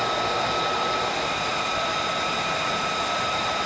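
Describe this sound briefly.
Jet aircraft running on the ground.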